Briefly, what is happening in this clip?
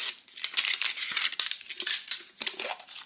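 Plastic packaging being torn and handled as a plastic surprise egg is opened.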